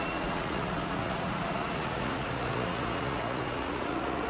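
Tractor engine running steadily as the tractor drives past: a low, even hum under a steady wash of noise.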